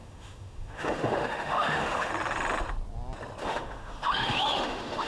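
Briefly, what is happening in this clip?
Brushless electric RC trucks driving on loose dirt.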